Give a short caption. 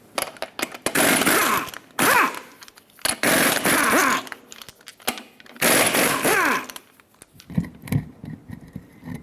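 Cordless impact wrench with a 21 mm socket spinning off wheel lug nuts one at a time.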